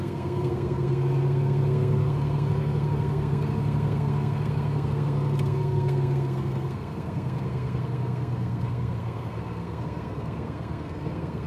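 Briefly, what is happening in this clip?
Nissan Diesel KL-UA452MAN city bus's diesel engine running while the bus drives, heard from on board.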